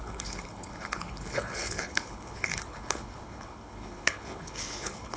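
Close-miked mouth sounds of eating a chicken wing: biting and chewing the meat, with scattered sharp, wet clicks and smacks.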